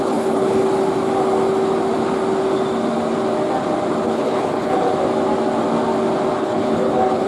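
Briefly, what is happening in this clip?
JR Freight EF81 electric locomotive standing with its cooling blowers and auxiliary machinery running: a steady mechanical hum with a few held tones and a fainter tone that comes and goes.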